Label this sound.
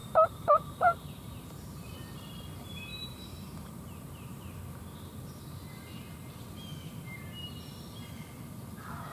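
turkey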